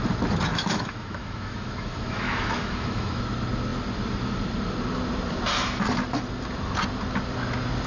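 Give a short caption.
A steady low engine hum runs throughout. Scrap metal clanks and rattles in plastic buckets as they are lifted and set down.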